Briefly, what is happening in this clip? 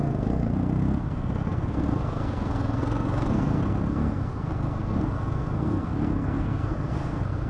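Bajaj motorcycle engine running on the move, with dense noise under it from the ride.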